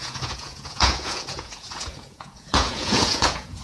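Nylon tactical vest being handled: fabric rustling and scraping, with two sharp clicks about one second and just under three seconds in.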